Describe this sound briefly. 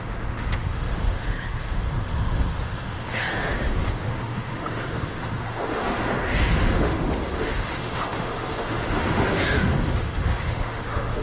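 Wind rumbling on the microphone over water sloshing against a small boat's hull, with a few louder rushes of water.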